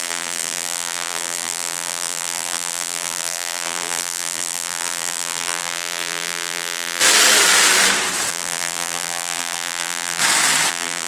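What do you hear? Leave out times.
Monster truck engines running loud and revving as the trucks drive.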